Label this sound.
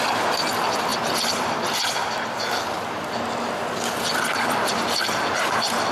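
ice skates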